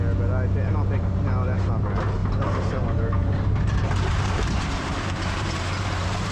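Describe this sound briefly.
Diesel engine of a scrap material handler running steadily, heard from inside its cab, with stretches of rough hydraulic and scrap-metal noise as the grapple works the pile.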